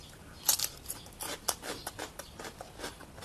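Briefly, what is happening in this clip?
A person chewing crunchy raw vegetables close to the microphone: a run of small crisp clicks and crunches, with a few louder crunches scattered through, over a steady low hum.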